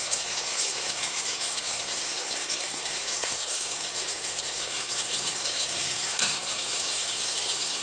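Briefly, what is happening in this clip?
Tagliatelle, chicken and vegetables sizzling steadily in a wok while being stirred with a plastic spatula.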